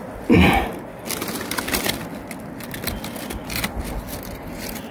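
Dry fallen leaves and loose forest soil rustling and crackling as a wild ginseng root is dug out and lifted by hand, with one brief loud sound about half a second in.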